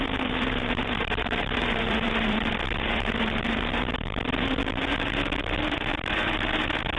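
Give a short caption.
Sportbike engine heard onboard at track speed, under a steady rush of noise.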